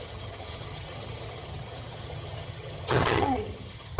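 Spaghetti and meatballs in sauce sizzling low in a frying pan as a wooden spatula stirs them. About three seconds in there is one loud knock with a short falling ring, followed by a couple of lighter clicks near the end.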